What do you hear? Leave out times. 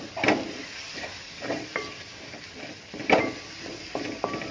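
A wooden spatula stirs and scrapes sliced tomatoes through a frying onion masala in a metal pot. It knocks against the pot's sides so the pot rings briefly, over a steady sizzle.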